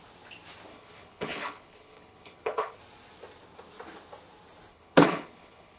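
Knocks and clatters of kitchen items being handled, among them a plastic food container, with a few lighter knocks and one much louder sharp knock about five seconds in.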